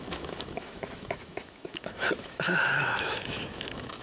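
Close chewing and small mouth clicks of a man eating a sandwich roll. About two and a half seconds in comes a brief held hum-like sound lasting about a second, the loudest part.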